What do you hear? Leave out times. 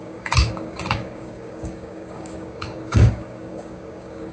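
Irregular clicks and knocks of a Milwaukee M18 drill's plastic housing, battery pack and motor assembly being handled and set down on a silicone work mat, with a faint steady hum underneath.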